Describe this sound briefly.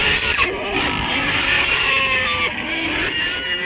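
Closing tail of a black metal track after the band stops.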